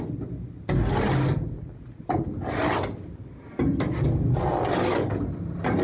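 A shovel scraping wet cattle dung along the floor of a livestock trailer during clean-out, in repeated strokes about one every second and a half.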